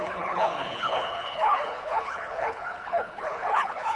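Several dogs barking and yipping in quick, short, repeated calls that overlap throughout, over the background hubbub of a large hall.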